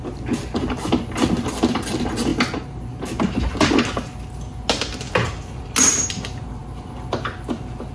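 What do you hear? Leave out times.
A hard plastic and metal spare tire carrier being handled and worked loose from a tailgate: scattered clicks, knocks and rattles.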